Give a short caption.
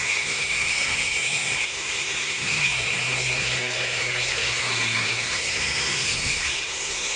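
Cordless Makita angle grinder grinding the flange off an old through-hull fitting in a fibreglass boat hull: a steady, loud grinding hiss, with the motor's pitch sagging and recovering several times as it is pressed into the work.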